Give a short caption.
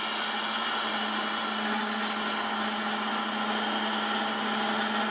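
Wood lathe running steadily, a constant hum over a dense hiss, as a ball-turning jig's cutter shaves the surface of a spinning wooden sphere.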